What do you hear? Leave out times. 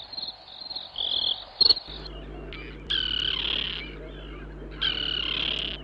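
Nature-sound soundtrack.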